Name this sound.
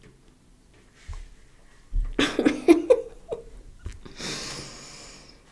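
human breath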